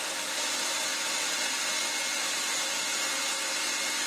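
Table saw running steadily at full speed: a loud, even motor whine over a wide hiss of blade noise.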